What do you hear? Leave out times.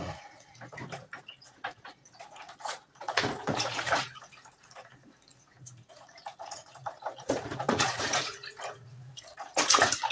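Water splashing and sloshing in irregular bursts as raw chicken pieces are washed by hand in a plastic basin of water.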